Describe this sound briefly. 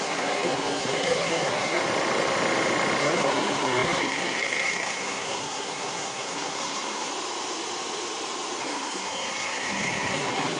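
Refrigerant recovery machine running steadily, its compressor pulling the last refrigerant vapor from the AC system's low-pressure side as the gauges fall toward zero, with a faint high whine that swells and fades.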